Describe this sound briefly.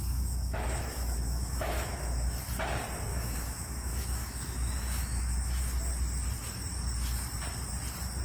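Steady high-pitched chorus of crickets.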